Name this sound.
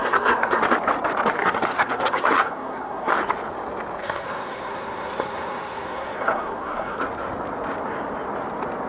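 footsteps on gravel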